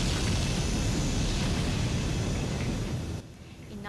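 Jet engine of a supersonic land speed record car at full thrust: a loud, steady rushing noise, heaviest in the low end, that drops away about three and a half seconds in.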